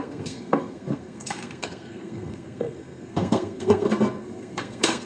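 Scattered plastic clicks and knocks from a small electric grinder being handled, with a busier clatter a little past the middle and a few sharp clicks near the end.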